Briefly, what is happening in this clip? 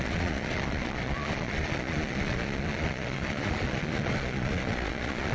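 Steady sea surf washing on the beach, with wind buffeting the microphone.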